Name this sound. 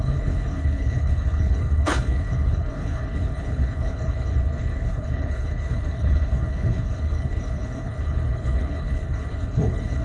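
locomotive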